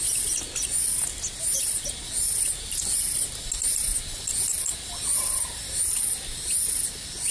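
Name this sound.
bird chicks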